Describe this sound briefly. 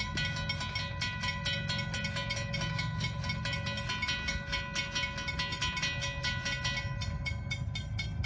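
Railroad grade-crossing bell dinging rapidly with a steady ringing tone.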